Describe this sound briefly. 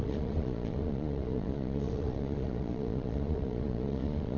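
Steady drone of welding-shop ventilation fans with a constant mid-pitched hum and a few light clicks.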